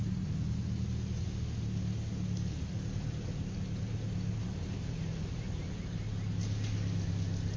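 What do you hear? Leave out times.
Old Ford farm tractor's engine running steadily under work, its low note rising and falling slightly in level.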